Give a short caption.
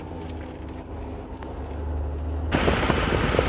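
Car cabin road noise: a low steady rumble of engine and tyres.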